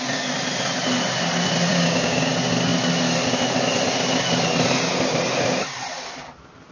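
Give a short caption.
Electric handheld circular saw ripping along a thick wooden slab.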